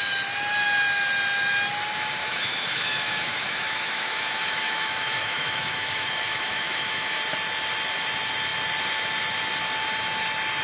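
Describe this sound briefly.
Plunge router running at high speed while cutting a slot in wood.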